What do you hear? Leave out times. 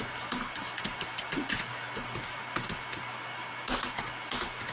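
Sporadic keystrokes and clicks on a computer keyboard, irregular.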